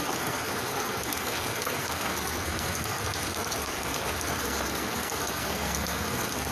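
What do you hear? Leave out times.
Steady rain: a continuous hiss with many separate drops pattering throughout.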